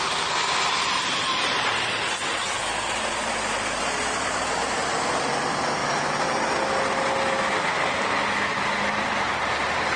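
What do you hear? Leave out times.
Heavy-haulage Mercedes-Benz tractor units pulling long multi-axle trailers past at walking pace: diesel engines running under light load with tyre and trailer rumble.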